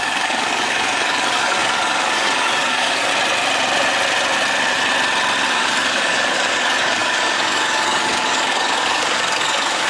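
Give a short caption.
Walk-behind tractor's engine running steadily under load as it pulls a potato digger through the soil.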